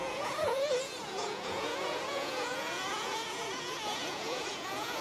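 Several nitro-powered 1/8-scale RC truggy engines whining and revving together as the trucks race, their pitches rising and falling.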